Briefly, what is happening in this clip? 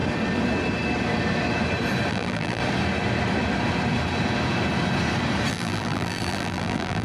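Freight cars, mostly covered hoppers, rolling past on the rails.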